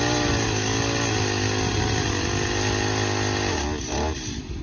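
Chainsaw running at high speed while cutting through a thick branch of a fallen tree, its pitch wavering slightly as the chain bites. It fades away near the end.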